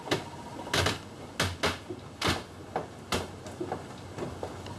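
Sharp, irregular metallic clicks and clacks from parts being handled around an engine hanging on a chain hoist, as it is worked free of the engine bay. The clicks are loudest and most frequent in the first three and a half seconds, then thin out to fainter ticks.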